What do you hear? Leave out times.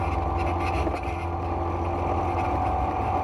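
ATV (quad bike) engine running steadily while being ridden on a dirt road.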